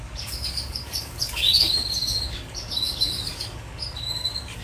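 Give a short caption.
A one-day-old Isabel canary chick begging to be fed, giving thin, high peeps in short runs, many of them sliding downward.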